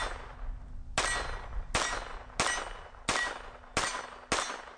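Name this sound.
pistol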